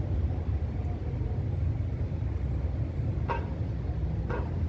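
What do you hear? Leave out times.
Street traffic: vehicle engines running in a steady low rumble.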